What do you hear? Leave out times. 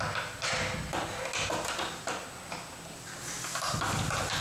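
Pocket door sliding in and out of its wall pocket on its track, with rumbling from the slide and a run of clicks and knocks from the door hardware and the door meeting the jamb.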